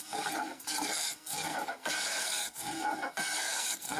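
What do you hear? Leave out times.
Hand tools shaping a scrap oak handle: irregular scraping strokes of a hand plane shaving the wood.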